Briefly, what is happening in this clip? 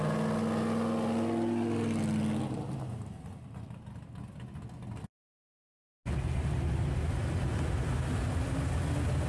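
Loud exhausts of hot rods and muscle cars driving past, in three short clips split by brief silences: a late-model Ford Mustang.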